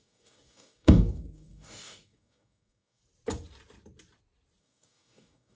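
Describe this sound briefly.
Knocks and thunks from a cooler being opened and shut.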